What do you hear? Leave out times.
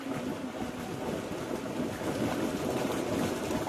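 Steady rushing noise of moving water, slowly growing louder, with a faint voice in the background.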